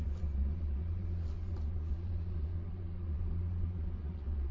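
Steady low hum with a rumble beneath it from the lab's machinery, and a few faint light clicks.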